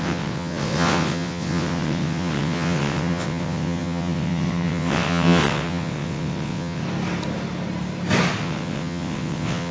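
A steady low motor hum, like an idling engine, with a few short swells of noise over it about a second and a half, five and eight seconds in.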